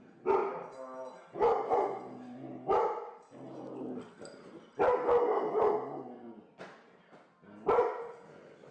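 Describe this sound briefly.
A large dog barking loudly and repeatedly, about ten barks in irregular bursts, some of them drawn out longer.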